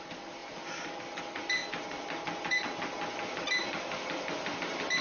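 A running treadmill: a steady motor hum and belt noise, with a short, sharp tick about once a second.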